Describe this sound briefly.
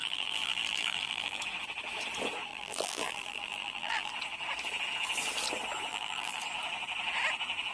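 Chorus of many field frogs calling together after heavy rain, a dense, steady chattering mass of calls.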